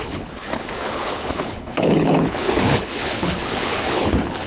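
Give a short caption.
Fabric ice-shelter carry bag scraping and rustling as it is dragged out of a cardboard box, over steady wind noise on the microphone.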